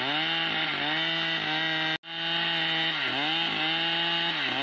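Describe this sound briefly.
Stihl MS 881 two-stroke chainsaw cutting mahogany at full throttle, its engine pitch dipping and recovering over and over as the chain bites into the wood, with steadier stretches in between.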